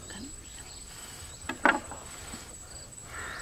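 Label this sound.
knife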